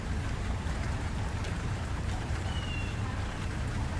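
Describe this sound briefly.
Steady rain falling on the broad leaves of a fig tree.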